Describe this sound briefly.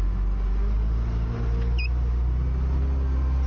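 A loader's engine running hard and steadily, its revs dropping and rising again several times as the machine works its bucket, loading agricultural gypsum into a spreader. A few faint short squeaks sound over it.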